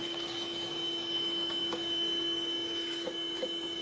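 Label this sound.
vacuum cleaner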